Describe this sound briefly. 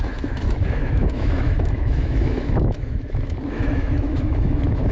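Mountain bike rolling down a dirt forest trail, with wind rushing over the handlebar camera's microphone and tyre and frame rumble over the ground.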